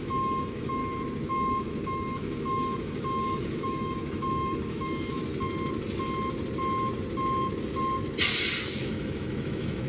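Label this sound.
tow truck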